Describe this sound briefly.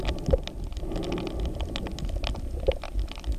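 Underwater sound picked up by a camera held below the surface over a reef: a steady low rumble of moving water.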